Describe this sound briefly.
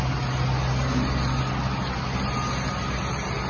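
Aerosol spray paint hissing in on-and-off bursts onto a foil survival blanket, over a steady low hum.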